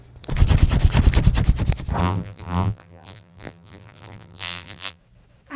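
Paper crumpling and rustling: a dense crackle with low thuds for about the first three seconds, then a few scattered crackles and two short rustles, stopping suddenly just before a woman speaks.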